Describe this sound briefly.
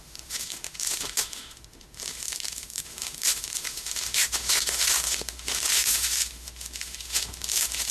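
Foil trading-card pack wrappers being torn open and crumpled by hand, in irregular bursts of sharp crinkling.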